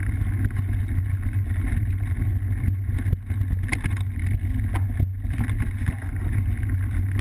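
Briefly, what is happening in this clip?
Steady loud rumble and rattle of a cyclocross bike rolling over a dirt singletrack, picked up through a bike-mounted action camera: tyre and frame vibration with small knocks from the trail surface.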